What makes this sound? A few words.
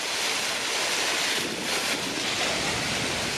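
ocean waves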